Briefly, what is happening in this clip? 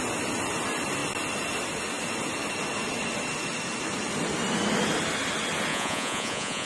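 Jet engines of an F/A-18 Super Hornet running at the catapult: a steady rushing roar with a high turbine whine that slowly drifts in pitch.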